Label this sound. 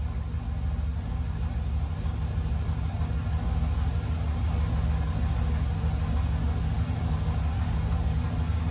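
car engine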